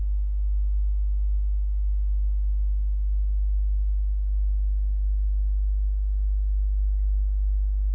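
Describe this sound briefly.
A steady low electrical hum, unchanging in level, with no other sound over it. It is typical of mains hum picked up by the recording equipment.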